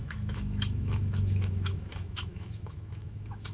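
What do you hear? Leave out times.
Close-up chewing with many sharp, crisp crunches as fresh raw pechay (bok choy) stems are bitten and chewed.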